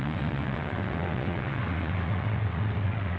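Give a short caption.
Steady noise of a motor vehicle running close by, with a low engine hum underneath.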